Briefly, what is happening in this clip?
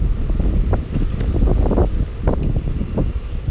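Pinnacle Neon 4 hybrid bike rolling along a tarmac road, heard as a constant low rumble with irregular clicks and knocks as the bike jolts over the surface.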